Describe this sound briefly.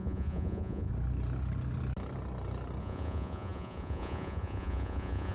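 Small fishing boat's engine running steadily under way, with water churning along the hull.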